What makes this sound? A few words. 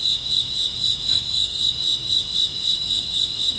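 insect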